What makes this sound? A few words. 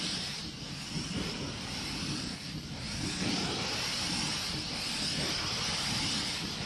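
steam locomotive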